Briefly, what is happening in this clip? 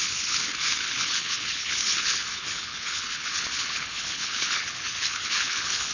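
Tent fabric rustling and crinkling as the door panel is handled and pulled back.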